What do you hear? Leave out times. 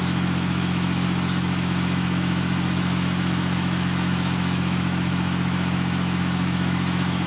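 An engine running steadily at an unchanging speed: a low hum with a few steady tones and a hiss over it, with no rise or fall.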